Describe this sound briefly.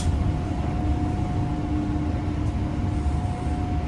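Glass passenger lift (thyssenkrupp) travelling down.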